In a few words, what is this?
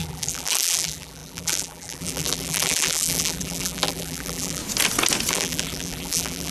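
clicking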